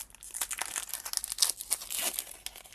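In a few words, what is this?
foil wrapper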